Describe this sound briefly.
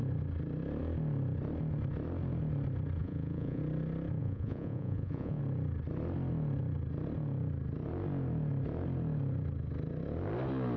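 Honda Mega Pro's stock single-cylinder four-stroke engine running loud through an aftermarket racing exhaust, idling with throttle blips.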